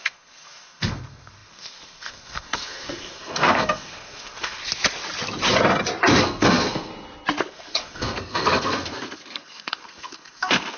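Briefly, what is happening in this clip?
Roof tiles being handled in and around a plastic trailer box: irregular scraping and rattling, with sharp single clacks and knocks in between.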